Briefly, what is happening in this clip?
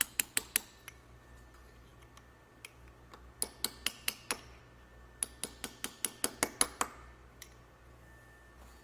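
A hammer driving a chisel against a steel driveshaft yoke, cleaning up the yoke by hand.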